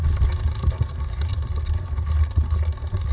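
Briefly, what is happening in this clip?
Mountain bike ridden fast down a dusty dirt singletrack, heard from a camera mounted on the bike: a loud, steady low rumble of wind buffeting and trail vibration, with scattered clicks and knocks as the bike goes over rough ground.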